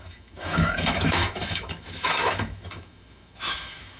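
Parts being handled on a workbench while an airsoft rifle's outer barrel assembly is picked up: a sharp knock about a second in, with softer knocks and rustling around it.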